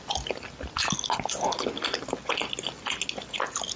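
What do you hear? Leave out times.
Close-miked chewing of a mouthful of noodles: a continuous run of small wet smacks and clicks from the mouth.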